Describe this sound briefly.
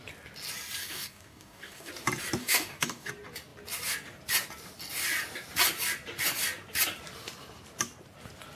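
A brush scrubbing inside the oil galleries of a cast-iron Ford 351 Cleveland V8 block in a run of irregular rasping strokes.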